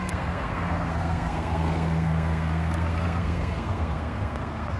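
Red Ferrari supercar's V8 engine running at low, steady revs as the car cruises past, loudest about halfway through. It fades, and near the end there is a sudden cut to quieter street traffic.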